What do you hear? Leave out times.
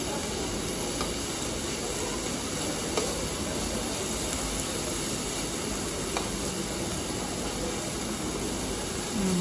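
Meat sizzling on a Korean barbecue tabletop grill plate, a steady hiss, with a few light clicks of metal tongs turning the pieces.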